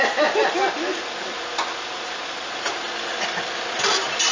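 Motorhome engine idling steadily after its emissions test, with a brief clatter of test equipment being handled near the end.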